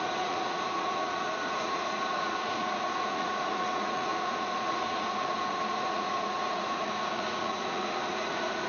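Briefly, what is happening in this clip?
Fish feed extruder production line running: electric motors and machinery giving a loud, steady mechanical noise with a whine of several steady pitches.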